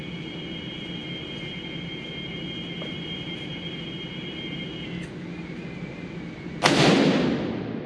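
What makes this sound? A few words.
rifle shot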